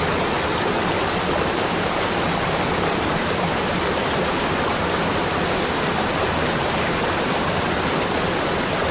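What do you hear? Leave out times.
Waterfall and shallow river rapids: a steady, even rush of falling and flowing water.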